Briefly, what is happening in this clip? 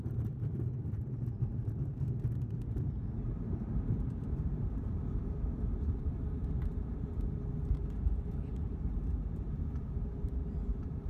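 Cabin noise of an Airbus A319-132 with IAE V2500 engines on its landing roll.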